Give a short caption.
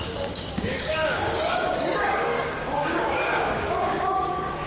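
A basketball being dribbled on a hardwood court, the bounces echoing in a large, mostly empty hall, with players' voices calling out on the court.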